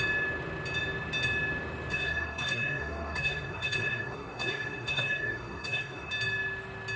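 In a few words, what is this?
crossing bell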